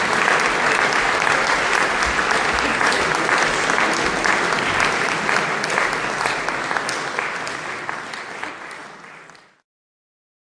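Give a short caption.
Audience applauding steadily, many hands clapping at once.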